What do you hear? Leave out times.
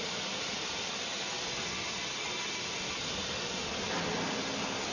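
Roasted peanut skin peeling machine running, a steady loud hiss from the machine as it works the peanuts.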